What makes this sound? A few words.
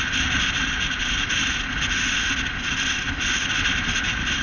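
car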